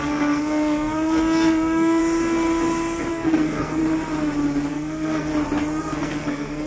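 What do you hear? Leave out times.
Brush cutter motor starting up and climbing quickly to a steady run, its speed dipping slightly now and then.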